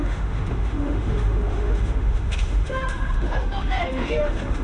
Utena, Lithuania, kids playground
At kids playground. Recorded with sennheiser ambeo headset
Utenos apskritis, Lietuva, 28 April 2021